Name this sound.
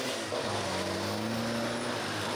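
race car engine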